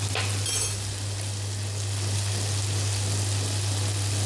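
Chopped eggplant, tomato and onion sizzling steadily in hot oil in a frying pan. There is a short sharp clink about half a second in.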